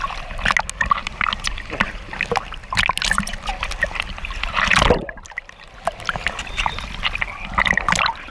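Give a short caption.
Choppy sea waves splashing and sloshing against a camera held at the water's surface, in irregular slaps.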